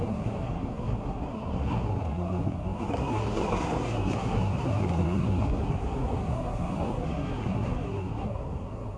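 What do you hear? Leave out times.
Wind buffeting an action camera's microphone during a fast snowboard descent, mixed with the board's hiss and scrape over packed snow.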